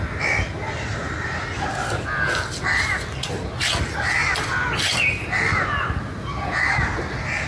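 Crows cawing, about six separate calls spread a second or so apart. A few sharp clicks or knocks fall between them, the loudest about four and a half seconds in.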